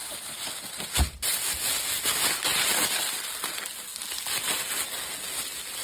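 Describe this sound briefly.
Food sizzling in a frying pan.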